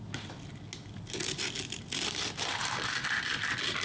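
Serrated knife sawing back and forth through a crisp, sugar-coated fried glutinous-rice doughnut on a wooden cutting board: a quick scratchy crunching rasp that starts about one and a half seconds in.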